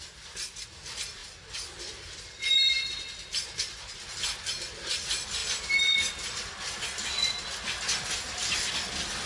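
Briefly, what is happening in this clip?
A long rake of broad-gauge freight wagons rolling past during shunting. The wheels click over the rail joints, and flanges give a few short, high squeals. The rolling noise grows steadily louder.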